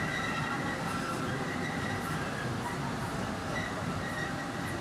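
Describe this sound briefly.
MBTA Green Line light-rail car running through the subway tunnel, heard from aboard: a steady low rumble of wheels on rail, with high wheel squeal that comes and goes.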